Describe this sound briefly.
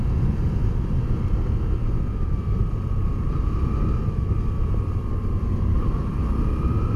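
Moto Guzzi V7 850's air-cooled transverse V-twin running under way, recorded from the bike with wind rushing over the microphone. Its pitch rises and falls several times as the throttle opens and closes.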